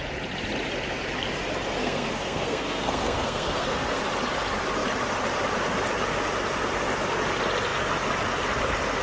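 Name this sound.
river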